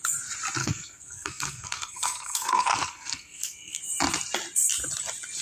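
Plastic clicks, creaks and crackles of a small clear plastic tub's snap-on lid being pried open and handled, then a stack of bangles knocking together as they are lifted out.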